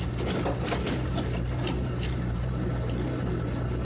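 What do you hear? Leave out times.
Off-road four-by-four's engine running steadily as it drives over a rough dirt trail, with frequent short rattles and knocks from the vehicle bouncing over the ruts.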